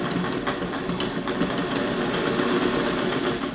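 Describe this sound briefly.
Vintage electric sewing machine running steadily at a fast, even stitching rhythm as it sews a hem through folded fabric.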